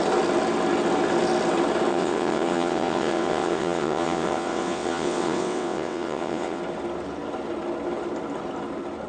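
Bench grinder running with a steady motor hum while a drill bit is ground against its wheel in a sharpening jig. The grinding rasp stops about five and a half seconds in, and the hum carries on, fading gradually.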